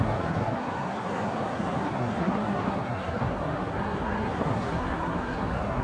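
A line of cars passing one after another on a wet road: continuous tyre noise on wet pavement mixed with engine hum, steady throughout.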